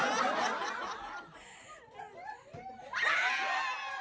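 A group of people laughing together in two loud bursts, the second starting about three seconds in.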